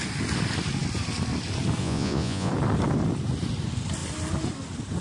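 Wind buffeting the microphone, with the faint, wavering whine of radio-controlled speedboat motors racing on the water.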